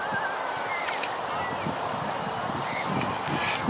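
Steady rushing outdoor noise, with a few faint wavering bird calls over it in the first half.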